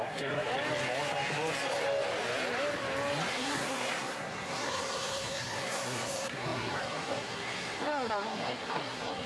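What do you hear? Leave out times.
Onboard two-stroke snocross race sled engine revving hard and dropping back over and over as it rides the race track.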